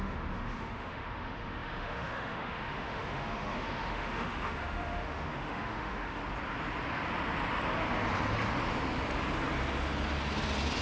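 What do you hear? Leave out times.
Road traffic on a multi-lane street: cars going by one after another, each passing vehicle swelling and fading over a steady low rumble of engines and tyres.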